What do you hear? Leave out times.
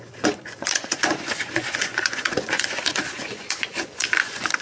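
Hand tools and metal hardware being handled during a transmission cooler install: irregular clicks, rattles and scrapes.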